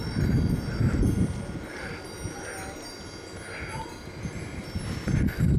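Outdoor ambience: scattered high tinkling tones and a soft chirp that repeats about once a second, with bursts of low rumble, the loudest near the end.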